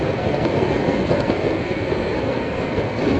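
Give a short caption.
Steady wind rush and road noise from a motorcycle riding along at speed, heard through a camera mounted on the bike.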